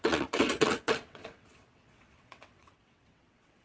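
A quick run of small plastic clicks and knocks in the first second and a half as a portable blender bottle is handled by its cap.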